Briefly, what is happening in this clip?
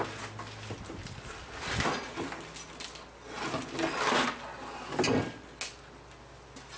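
Cardboard box and plastic packing being handled and unpacked.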